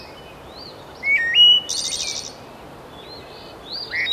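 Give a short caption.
Birds chirping.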